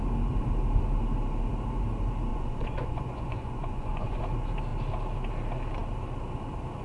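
Car interior road and engine noise picked up by a dashcam's microphone, a steady low rumble easing slightly as the car slows. From about three to six seconds in come a series of light ticks, roughly three a second.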